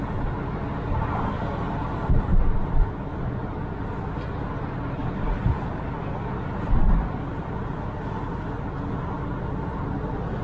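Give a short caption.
A car driving along a city street at moderate speed, heard from inside the cabin: a steady rumble of road and running noise, broken by about a dozen short low thumps.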